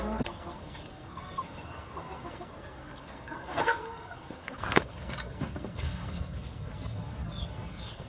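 Chickens clucking, with many short high chirps in the second half and a single sharp knock about four and a half seconds in.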